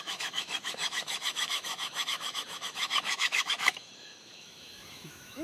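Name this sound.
wood scraping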